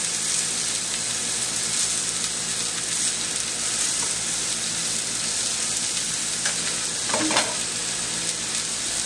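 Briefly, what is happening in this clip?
Steady sizzle of food frying in a hot pan, with four sharp clicks scattered through it.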